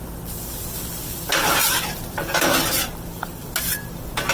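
Metal spatulas scraping across a Blackstone steel flat-top griddle, turning and chopping chicken and egg in about four short strokes from about one and a half seconds in, over a faint sizzle.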